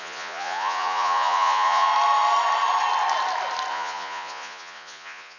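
Live audience applauding after a joke, swelling about a second in and dying away toward the end.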